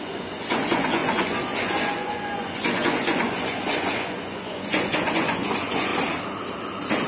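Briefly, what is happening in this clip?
Automatic carton partition inserter machine running.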